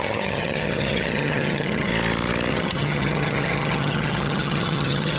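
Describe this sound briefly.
Echo CS-2511TES top-handle chainsaw cutting a pine trunk at full throttle.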